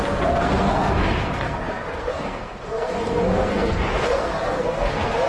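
Electric dirt bikes riding on a track: a high motor whine that rises and falls as the riders throttle on and off, over a steady rush of noise, dipping briefly about two and a half seconds in.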